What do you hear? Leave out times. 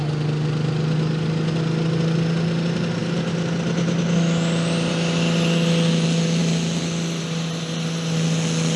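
466-cubic-inch turbocharged diesel of a New Holland light limited pulling tractor at full throttle, pulling the sled.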